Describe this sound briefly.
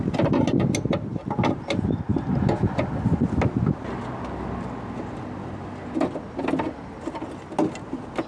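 Light metallic clicks, taps and rustling from hands and a small tool working at a brake master cylinder's brake-line fittings.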